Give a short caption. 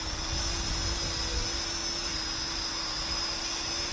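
Parrot Anafi quadcopter taking off on its low-noise propellers.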